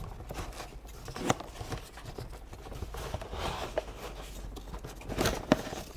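Light handling noise of jigsaw parts and accessories being fitted back into their packaging: soft rustling with a few sharp clicks and knocks, a small cluster of them near the end.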